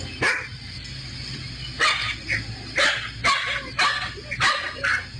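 A dog barking repeatedly: about eight short, sharp barks, one near the start and then a quick run of them roughly every half second from about two seconds in.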